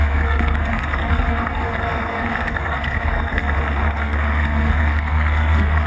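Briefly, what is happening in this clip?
Classic racing sidecar's engine running hard at speed on track, its pitch rising and falling several times through the lap, over a heavy low rumble.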